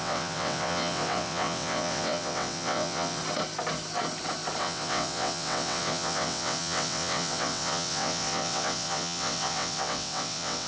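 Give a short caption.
A 20 hp Stanley twin-cylinder double-acting steam engine, 4x5 bore and stroke, runs on the bench while it turns a 1936 Ford rear axle that has been modified with a spur gear. It is driven through a hose rather than from a boiler. Its exhaust makes a fast, steady run of hissing puffs with knocking from the moving parts, which starts abruptly and gets a little louder in the later part.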